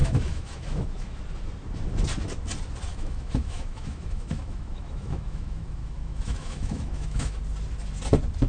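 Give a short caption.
Foil-faced rigid foam insulation panels being handled and stood on edge: scattered light knocks, scrapes and rustles.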